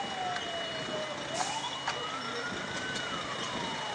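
Fire engine siren wailing slowly: its pitch falls, climbs back up over about a second and a half, then falls again. A steady high tone runs beneath it.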